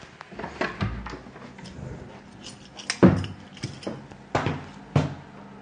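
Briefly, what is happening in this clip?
Footsteps on a wooden floor.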